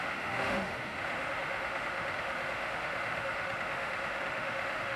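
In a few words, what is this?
backhoe engine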